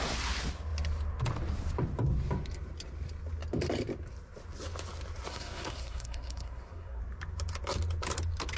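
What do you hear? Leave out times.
Keys jangling, with scattered clicks, knocks and rustling as the driver gets into a Scania truck cab, over a low hum.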